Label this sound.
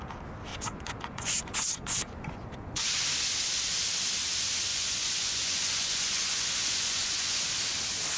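tire valve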